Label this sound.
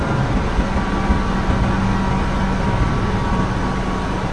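crane engine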